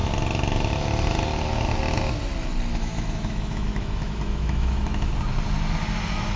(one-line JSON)
{"title": "all the mornings of the ... - aug 6 2013 tuesday 07:06", "date": "2013-08-06 07:06:00", "latitude": "46.56", "longitude": "15.65", "altitude": "285", "timezone": "Europe/Ljubljana"}